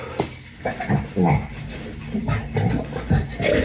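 Pit bull making a few short whining sounds, ending in one short, loud, breathy burst near the end.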